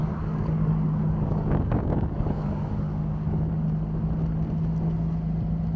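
1953 MG TD Mark II's four-cylinder engine running at a steady speed, a constant low hum heard from inside the open car. A brief rush of louder noise comes about two seconds in.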